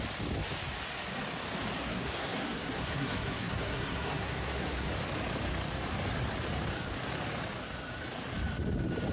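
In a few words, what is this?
drone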